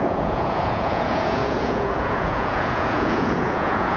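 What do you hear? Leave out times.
Road traffic passing: tyre and diesel-engine noise from heavy lorries and cars, swelling and fading several times as vehicles go by.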